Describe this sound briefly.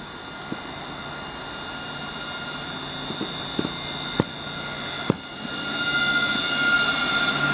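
Nottingham Express Transit tram pulling into a stop, its whine falling in pitch as it slows, over frequent sharp pops and crackles of fireworks.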